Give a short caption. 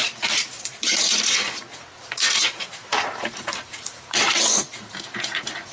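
Crinkle-cut (wavy-bladed) knife chopping peeled celeriac into small cubes on a plastic cutting board: quick, irregular knife strikes on the board, with a few longer scraping strokes.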